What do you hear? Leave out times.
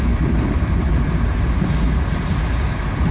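Flying Scotsman, an LNER A3 steam locomotive, and its train of carriages arriving.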